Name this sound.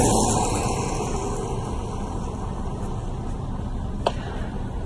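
siren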